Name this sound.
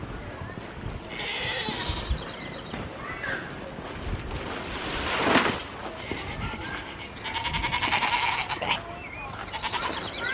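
goat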